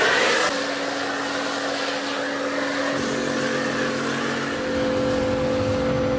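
Kärcher K7 pressure washer spraying snow foam through a foam cannon: a steady hiss of spray, which drops suddenly to a softer level under a second in, over a faint steady drone.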